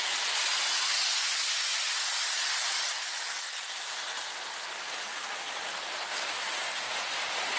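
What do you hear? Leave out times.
O-gauge model train running along the layout track, a steady hissing running noise of wheels on rail, a little louder as it draws near.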